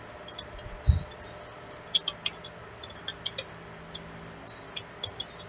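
Computer keyboard being typed on: irregular runs of light key clicks, with a low thump about a second in.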